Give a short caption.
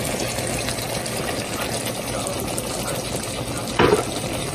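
Shrimp cooking in melted butter and hot sauce in a frying pan, sizzling faintly and steadily.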